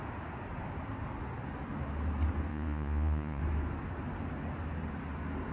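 Steady distant traffic hum, with low rumbling on the microphone between about one and a half and three and a half seconds in.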